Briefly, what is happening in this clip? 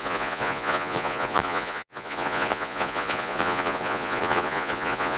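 Heavy rain falling, a dense, steady patter of drops.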